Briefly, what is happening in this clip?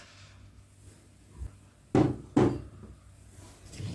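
Dishes and kitchen utensils being handled and set down.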